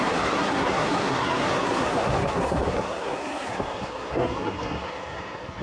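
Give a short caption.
A DB Cargo Class 66 diesel locomotive, 66105, with its two-stroke V12 engine, hauling a freight train past.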